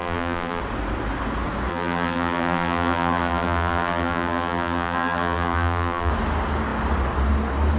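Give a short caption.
Street traffic: steady road noise of passing cars.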